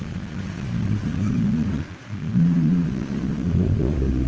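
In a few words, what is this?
vehicle engine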